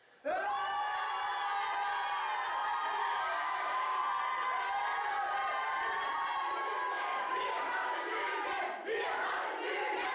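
Choir of women's and men's voices singing loudly. It comes in suddenly about half a second in and holds one sustained chord for about eight seconds, then breaks briefly near the end before the next phrase.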